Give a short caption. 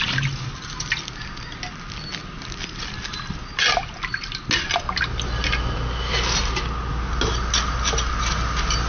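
Stir-frying in a metal wok: a metal spatula scraping and knocking against the pan at irregular intervals over a light sizzle as chicken, vegetables and noodles are tossed.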